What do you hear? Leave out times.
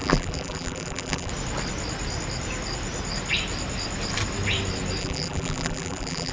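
Insects chirping in steady, evenly pulsed high trills, with scattered light clicks and rustles from onion leaves being handled.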